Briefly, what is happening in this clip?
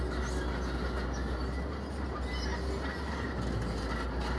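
Heavy tracked earthmoving machine working, its diesel engine a steady low drone under a wavering whine.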